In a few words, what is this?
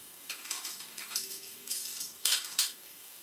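welding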